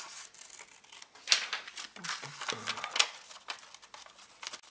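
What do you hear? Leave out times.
Scissors snipping through a sheet of paper to cut out a template, with intermittent paper rustling and crinkling as the sheet is handled.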